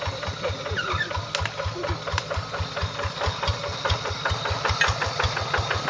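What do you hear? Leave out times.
Single-cylinder diesel engine of a two-wheel hand tractor being started.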